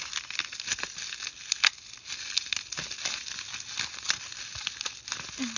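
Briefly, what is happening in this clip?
Plastic packaging crinkling and crackling in irregular bursts as a nail polish bottle is worked free of its wrapping by hand.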